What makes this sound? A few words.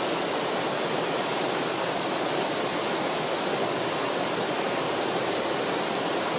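waterfall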